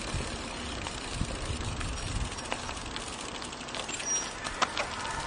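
Bicycle rolling on asphalt, picked up by a handlebar-mounted camera: steady tyre rumble and wind noise with a few light rattles and clicks from the bike, easing off toward the end as the bike slows.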